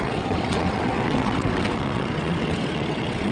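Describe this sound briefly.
A BMX bike rolling over pavement.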